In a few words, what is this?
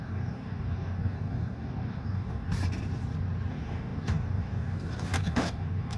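foil wrapper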